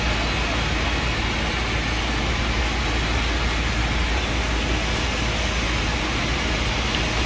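Steady low engine rumble with an even hiss over it, without a break: the running engines of fire trucks and the spray of hoses at a large building fire.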